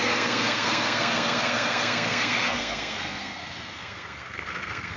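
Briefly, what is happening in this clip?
Diesel tractor engines idling close by, a steady low hum.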